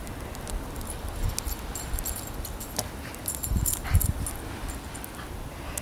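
Miniature Australian Shepherd running and playing in snow: scattered light clicks and jingles with soft low thumps, over a low rumble.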